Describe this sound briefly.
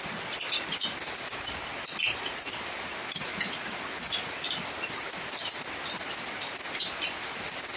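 Steady rain falling on a wet paved driveway: an even hiss with many irregular, sharp drips landing close by.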